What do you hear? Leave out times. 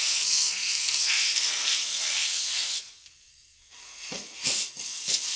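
Compressed-air blow gun hissing in four long blasts with short breaks between them, blowing metal drill shavings out of freshly drilled holes before riveting.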